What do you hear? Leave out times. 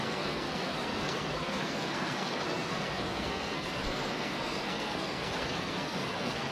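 Heavy rain pouring steadily onto brick paving and parked cars, a constant even hiss.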